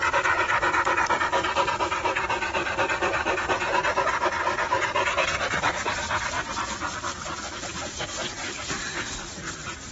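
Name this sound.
dog panting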